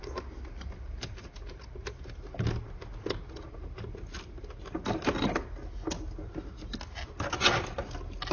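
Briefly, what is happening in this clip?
Wiring harness and plastic connectors of a Mercedes W204 front SAM fuse/relay module being handled and routed: irregular clicks, rustles and plastic knocks.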